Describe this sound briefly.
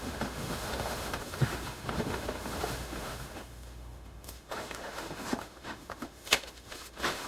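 Paper cards and slips being rummaged through in a fabric basket and dropped onto a wooden desk: irregular rustling and crinkling of paper with scattered light taps.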